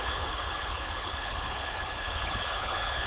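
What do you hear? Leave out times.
A B-52 bomber's eight jet engines running as it taxis and turns on the runway.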